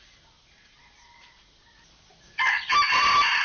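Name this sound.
rooster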